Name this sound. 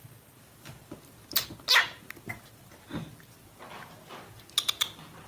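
dog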